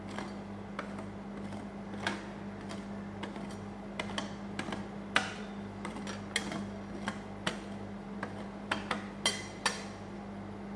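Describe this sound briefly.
Metal spatulas tapping and scraping on the frozen ice cream and the steel cold plate of a rolled-ice-cream machine.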